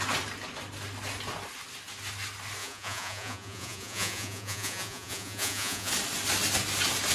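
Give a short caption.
Thin disposable plastic gloves crinkling as they are handled.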